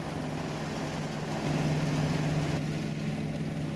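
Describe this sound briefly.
Vintage combine harvester running steadily in the field, a constant engine drone holding one low pitch.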